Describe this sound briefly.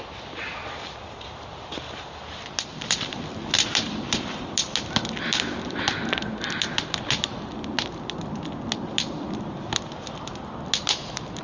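Firewood burning in a stainless-steel fire pit, crackling with sharp, irregular pops throughout.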